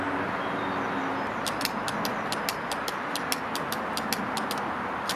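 Steady outdoor background noise. From about one and a half seconds in, a rapid run of sharp ticks comes in, roughly five a second, ending with a close pair.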